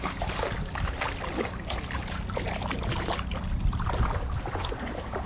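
Irregular splashing and sloshing of water as a hooked sheepshead thrashes at the surface close by while being led in, over a steady low rumble.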